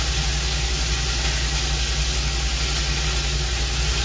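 Steady, even hiss with a low hum underneath.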